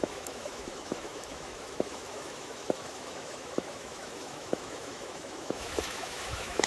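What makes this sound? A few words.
knife chopping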